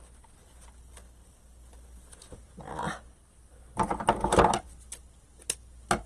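Rustling and clattering as craft materials are handled on a worktable: a short rustle about three seconds in, a loud dense burst of crackling clicks about a second later, then a few sharp clicks near the end.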